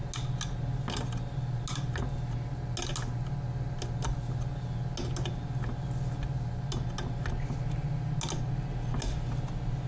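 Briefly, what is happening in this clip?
Nuts and washers clicking and tapping irregularly as they are fitted by hand onto the studs of an outboard motor's water pump housing, over a steady low hum.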